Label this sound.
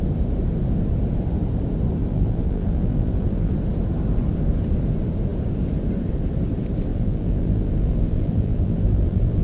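background noise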